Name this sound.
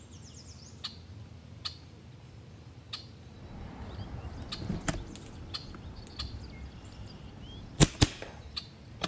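air rifle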